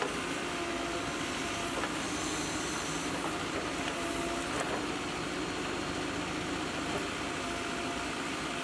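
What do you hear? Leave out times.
Mahindra Earthmaster backhoe loader's diesel engine running steadily as the backhoe digs and swings soil.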